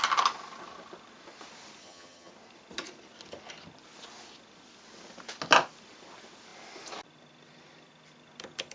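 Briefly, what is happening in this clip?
Padlocks and a small bench vise being handled: a few sharp metallic clacks and knocks as a picked padlock is taken out and the next one clamped in.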